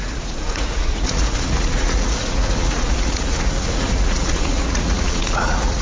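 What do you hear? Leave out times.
Bicycle tyres rolling over a wet, muddy track: a steady crackling hiss dotted with small clicks of grit, over a constant low rumble.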